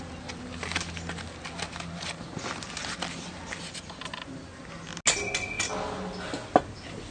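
Banana leaves rustling and crinkling as hands tie a leaf-wrapped parcel shut with dried banana-stem fibre, a run of soft small crackles. About five seconds in the sound changes abruptly to quieter background with one sharp click.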